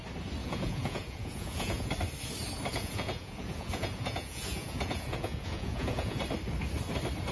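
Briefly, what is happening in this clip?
JR Freight container train passing close by.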